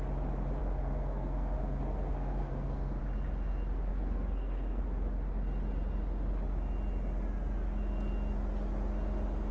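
Heavy diesel engine running steadily close by, a deep continuous drone, with a vehicle's reversing alarm beeping about once a second over it.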